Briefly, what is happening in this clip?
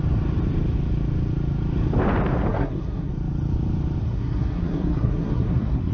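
Small motorcycle engine running steadily while riding along a road, with wind noise on the microphone.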